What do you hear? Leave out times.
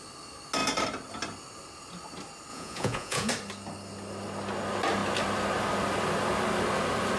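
A wok clanking against the metal pan support of a gas hob a few times.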